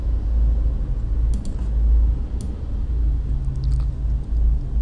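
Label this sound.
computer mouse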